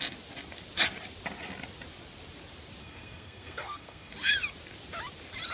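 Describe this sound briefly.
Very young kittens mewing.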